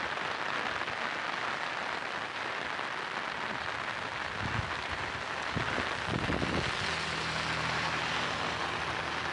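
Heavy rain falling steadily with a constant hiss on the wet road. A few low thumps come around the middle, and from about seven seconds in the low steady hum of an auto-rickshaw's small engine joins the rain.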